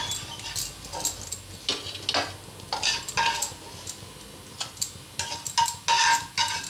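Spatula scraping and knocking against a non-stick kadai as toasted bread slices are lifted out and set on a steel plate: a string of irregular clatters and taps, some with a brief metallic ring.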